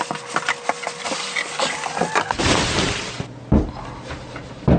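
Cardboard and plastic packaging rustling and crackling with many small clicks as a boxed subwoofer is handled and lifted out of its carton, followed by two dull thumps in the second half as it is knocked and set down.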